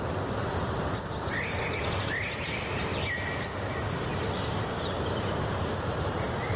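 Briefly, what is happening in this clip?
Steady rush of a waterfall with birds singing over it, a mix of short high chirps and a few held whistles.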